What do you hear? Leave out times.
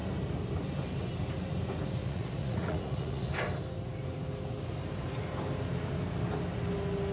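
Diesel engines of Kobelco and Hitachi hydraulic crawler excavators running steadily under load as they dig wet mud. An on-and-off hydraulic whine rides over the engine, and a few sharp metallic clanks come from the buckets and linkages.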